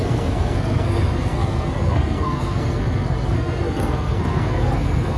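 Onboard running noise of a Bombardier Innovia APM 100 rubber-tyred people mover moving slowly out of a station. It is a steady low rumble from the tyres and traction motor, with no clear changes.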